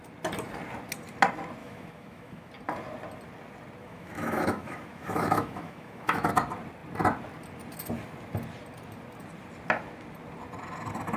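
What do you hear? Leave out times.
Large tailoring shears snipping through folded cotton lining cloth in a series of short cuts, with cloth rustling as it is handled.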